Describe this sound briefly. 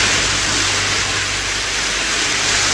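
Steady, even hiss with a faint low hum underneath, the background noise of an old 1953 radio-play recording; no distinct event stands out.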